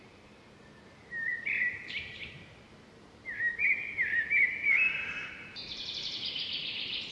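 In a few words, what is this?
bird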